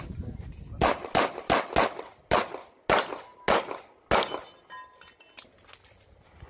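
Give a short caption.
A shot timer gives one short beep.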